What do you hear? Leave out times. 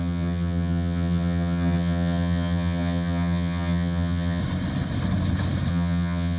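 Kubota DC70 rice combine harvester's diesel engine running steadily under load as it cuts and threshes, a low hum with a rushing wash of machinery noise.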